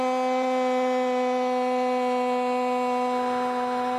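A football commentator's long drawn-out goal cry, the vowel of "gol" held loud on one steady high note without a break.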